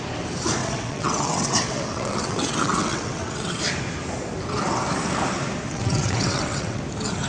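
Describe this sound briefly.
A Staffordshire Bull Terrier and a young Staffie puppy growling continuously in play while tugging on a toy between them, with scuffling on the floor mats.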